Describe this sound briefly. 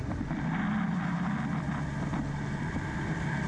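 Motorcycle engine running steadily at road speed, a constant hum that shifts slightly in pitch a few times, under wind and road noise.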